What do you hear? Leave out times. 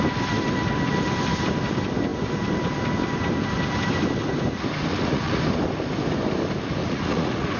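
Nuffield tractor engine running steadily while towing a Dronningborg pull-type combine harvester, with the combine's threshing machinery running as it harvests standing grain.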